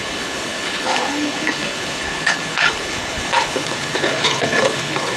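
Red masala and turmeric frying in hot oil in a metal pot, sizzling steadily while a spoon stirs and scrapes, clacking against the pot, with one sharp knock about two and a half seconds in. The sound cuts off abruptly near the end.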